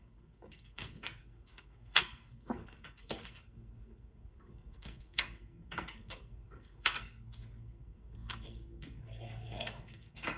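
Mahjong tiles clicking against one another as they are picked up and set into a two-layer wall against a plastic rack: irregular, sharp clicks, a couple each second.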